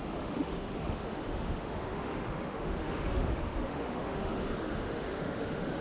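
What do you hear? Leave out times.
Ocean surf breaking and washing against a rocky shore, with wind buffeting the microphone.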